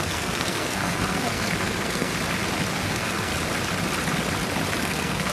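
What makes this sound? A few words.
stream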